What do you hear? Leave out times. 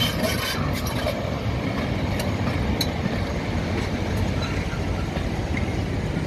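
Freight train of tank wagons behind a Class 60 diesel-electric locomotive rolling slowly through yard switches: a low rumble of engine and wheels with many clicks and clunks as the wheels cross rail joints and points.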